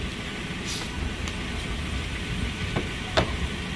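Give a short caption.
Used power tools, angle grinders among them, being handled and set down on a pickup truck's bed and tailgate: a few scattered clunks and knocks.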